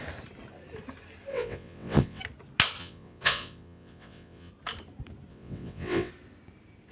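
Doors of a die-cast metal Mercedes-Benz Brabus G65 model car being pushed shut: a sharp click about two seconds in, then two louder snaps close together, followed by a few fainter taps as the model is handled.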